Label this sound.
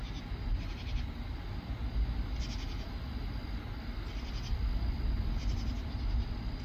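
insects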